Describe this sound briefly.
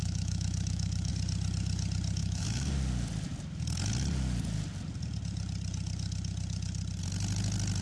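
An engine running.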